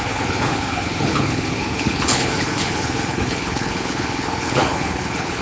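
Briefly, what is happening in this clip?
Steady drone of construction machinery engines running during a concrete pour.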